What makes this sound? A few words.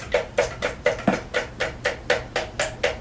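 paint stirring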